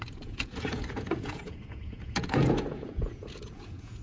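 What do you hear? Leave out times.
Hands working an old heat pump defrost circuit board loose from its control panel: rustling wires and light plastic and metal clicks.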